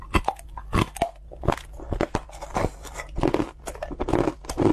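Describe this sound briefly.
Close-miked crunching of fluffy white ice being bitten and chewed.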